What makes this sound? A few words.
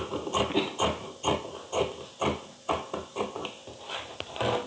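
scissors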